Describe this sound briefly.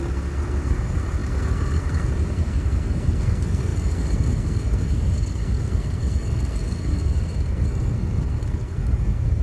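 TVS Raider 125 single-cylinder motorcycle engine running under way, heard through heavy wind noise on the rider's microphone.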